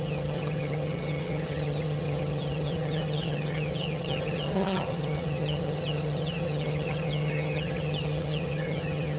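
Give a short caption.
Outdoor bush ambience: a steady low hum under a continuous run of short, high, falling chirps from insects.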